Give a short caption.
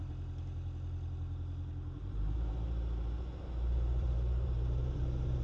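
Motor boat's engine running steadily.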